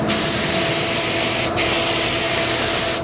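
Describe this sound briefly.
Spray gun hissing as it is swept across cabinet panels.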